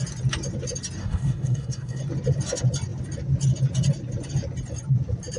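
Inside a car driving over a rough gravel road: a steady low rumble of engine and tyres, with irregular thumps from the bumps and a scattered crackle.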